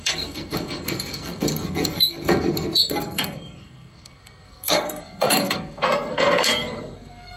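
Steel tailgate latch of a tractor trolley worked by hand: a string of metal clicks and knocks, then a few louder clanks about four and a half to six and a half seconds in.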